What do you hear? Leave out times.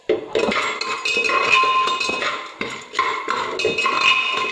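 A metal slotted spoon stirs and scrapes unpopped popcorn kernels around the bottom of an aluminium pressure cooker, the kernels rattling and the pot giving a metallic ring. This is the stage where the kernels are coated in ghee and salt before popping.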